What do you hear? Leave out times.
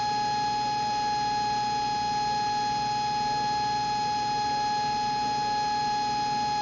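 A steady electrical hum with a row of fainter overtones, over faint background noise, carried in a light aircraft's cockpit intercom audio.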